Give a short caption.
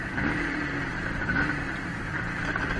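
A motor vehicle on the move, its engine running steadily.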